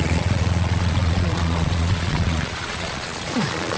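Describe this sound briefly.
Floodwater running and trickling.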